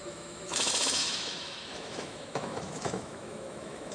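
Pneumatic rivet gun driving a rivet into a metal aircraft plate: one rapid hammering burst of under a second, about a second in. A few light clicks and knocks of tools being handled follow.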